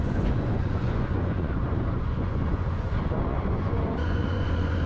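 Motorcycle engine running steadily while riding, with wind rushing over the rider's microphone.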